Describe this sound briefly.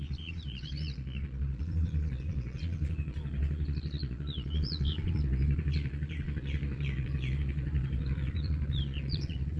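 Many short, quick bird chirps scattered throughout over a steady low rumble.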